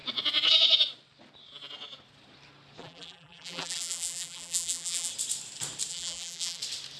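A young goat bleats once about half a second in, a loud, wavering call. Soft clicks and rustling follow.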